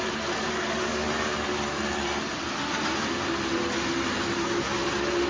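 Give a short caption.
Motorcycles riding round the near-vertical wooden wall of a well-of-death pit, their engines droning steadily at high revs, the pitch wavering slightly as they circle.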